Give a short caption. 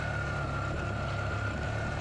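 Small 10-horsepower motorcycle engine running steadily under heavy load, hauling about 140 kg of water uphill in low gear at high revs.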